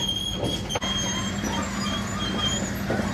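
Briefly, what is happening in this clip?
Flatbed recovery truck running with a steady engine hum, with thin high-pitched metallic squeals coming and going over it and a few knocks.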